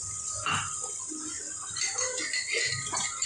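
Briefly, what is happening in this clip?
A metal utensil knocking and scraping against a metal cooking pot while stirring wet masala paste.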